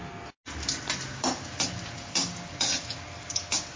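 A steel slotted ladle stirs cashew nuts frying in ghee in a stainless-steel kadai. It clinks and scrapes against the pan about every half second over a light sizzle. The sound starts after a short silent gap.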